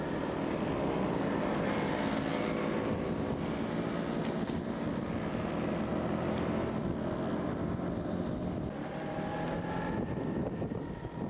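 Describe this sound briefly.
Motor scooter engines running as a group rides along, the nearest engine's note rising several times as it speeds up.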